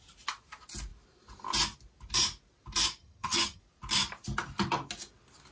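A run of about eight short rasping strokes, roughly one every half to one second: a tape runner being swiped along paper border strips to stick them onto a scrapbook page.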